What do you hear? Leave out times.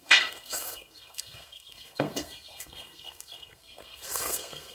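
Close-up eating sounds of biryani eaten by hand from steel plates: chewing and lip-smacking, with scattered sharp louder clicks and smacks.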